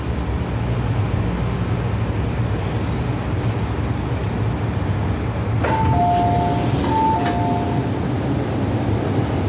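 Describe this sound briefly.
MTR Tsuen Wan Line M-Train car heard from inside while running through the tunnel: a steady, loud running rumble.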